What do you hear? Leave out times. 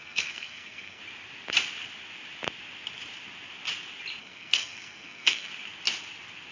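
Bamboo being cut.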